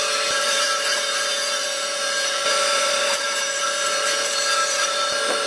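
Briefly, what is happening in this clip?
VEVOR electric meat band saw running steadily, its blade cutting through a bone-in beef rib section.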